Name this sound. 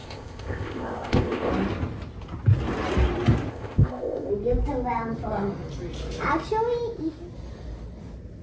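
wind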